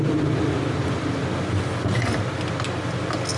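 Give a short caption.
A few light metal clicks and taps as bolts go into the exhaust silicer's end cap by hand.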